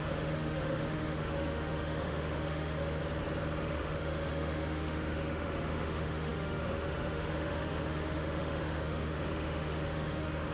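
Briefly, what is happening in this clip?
Two-seat light aircraft's piston engine and propeller droning steadily, heard inside the cabin in flight.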